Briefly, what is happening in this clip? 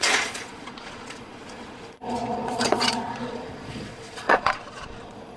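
Cans and bottles knocked and shifted while someone rummages through a refrigerator.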